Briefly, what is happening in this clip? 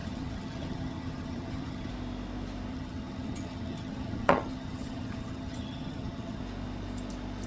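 Grooming scissors snipping a Maltese's leg fur: runs of small, quick clicks over a steady low hum.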